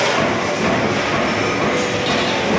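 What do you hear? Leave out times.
Steady mechanical din of a sheet-metal workshop: a press brake running, with occasional clanks of sheet metal being handled.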